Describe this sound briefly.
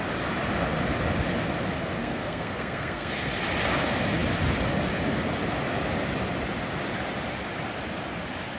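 Ocean surf breaking and washing up the beach.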